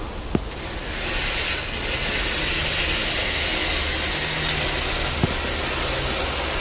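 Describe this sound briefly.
N gauge model locomotive running on the layout's track.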